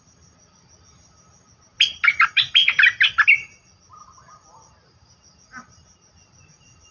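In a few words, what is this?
bulbul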